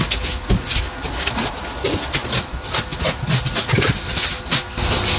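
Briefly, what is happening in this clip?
Packing tape on a shipping box being cut and the cardboard box handled.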